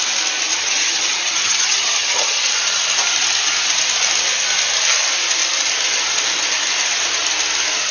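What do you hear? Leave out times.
KATO E231 series N-scale model train running on track: a steady rolling noise with a fast, fine clicking rattle of the wheels and mechanism.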